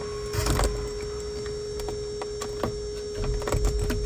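A few light clicks and rustles of a USB-C cable being handled and tucked by hand against the windshield and headliner trim: one pair about half a second in, one near the middle, and a small cluster near the end. A steady faint hum runs underneath.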